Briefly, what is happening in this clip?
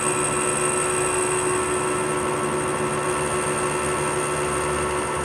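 Metal lathe running while a positive-rake carbide insert turns down the workpiece at a reduced feed, a heavily interrupted cut.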